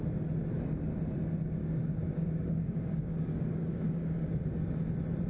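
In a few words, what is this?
motorcycle engine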